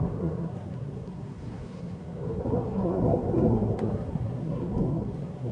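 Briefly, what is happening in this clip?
Thunder from a nearby cloud-to-ground lightning strike.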